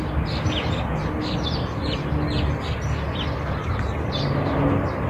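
Birds chirping, a rapid run of short high chirps, over a steady low rumble.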